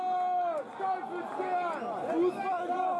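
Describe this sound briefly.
Football crowd voices.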